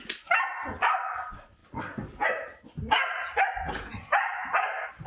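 Female Samoyed vocalizing in overexcitement: a run of about nine short, high, grumbling barks and cries that sound almost angry, her joy at greeting her owner.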